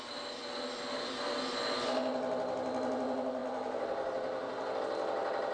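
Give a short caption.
A 2.5-inch carbide face mill on a milling machine takes a 50-thousandths facing cut across a steel block.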